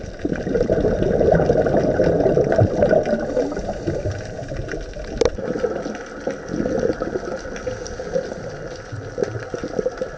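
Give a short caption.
A scuba diver's exhaled bubbles from the regulator, bubbling underwater.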